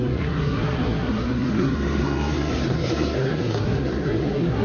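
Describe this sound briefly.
Small single-cylinder four-stroke pit bike engine heard from on board, revving up and falling back again and again as the rider works the throttle and gears, with wind rush and other pit bikes running close by.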